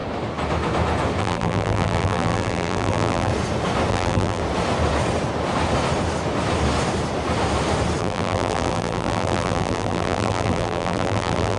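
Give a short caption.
Container freight train wagons running over a steel girder bridge, with a dense rumble and a rapid clatter of wheels.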